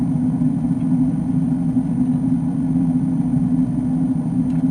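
Steady in-cabin drone of an Airbus A330-200 in flight: engine and airflow noise heard through the fuselage, with an even low hum.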